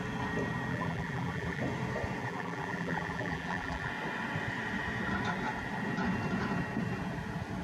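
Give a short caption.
Komatsu PC350 hydraulic excavator working among large rocks: a steady diesel engine hum with a high whine that shifts in pitch early on, and a few knocks of rock and bucket.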